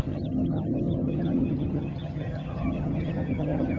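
A car engine running with a steady, low, even note that drops away briefly about two seconds in before resuming, under the chatter of a crowd.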